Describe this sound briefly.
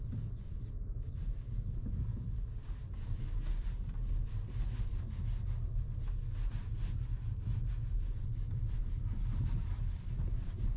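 Steady low rumble of the Volkswagen Passat's 1.8 TSI turbocharged four-cylinder engine and the car around it, heard from inside the car, with some wind noise on the microphone.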